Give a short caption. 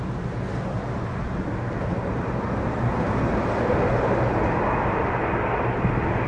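Jet engines of a KLM Airbus A330-300, General Electric CF6 turbofans, running as the airliner departs.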